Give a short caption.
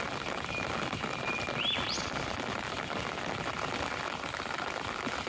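Steady rain pattering and dripping on wet forest foliage, a dense hiss of fine drops.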